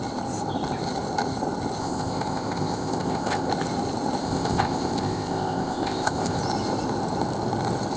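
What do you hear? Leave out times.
Maxitrak 3/4-inch scale live-steam traction engine standing in steam, with a steady low hiss and faint ticks.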